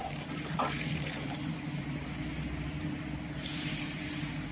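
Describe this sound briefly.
Capacitor-discharge stud welder firing an M8 carbon-steel stud onto a painted steel roofing sheet.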